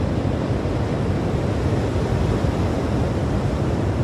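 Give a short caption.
Steady rush of sea surf, with wind buffeting the microphone.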